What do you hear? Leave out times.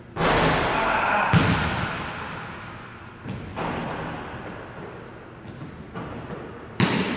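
Basketball bouncing on a hardwood gym floor.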